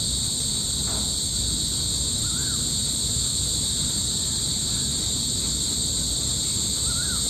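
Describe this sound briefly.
Steady insect chorus, a continuous high buzz in two bands, with a few faint short bird chirps scattered through it over a low steady rumble.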